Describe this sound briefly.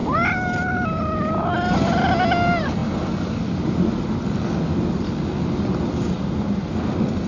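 Domestic cats meowing close up.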